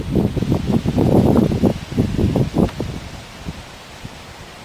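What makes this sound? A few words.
microphone rustle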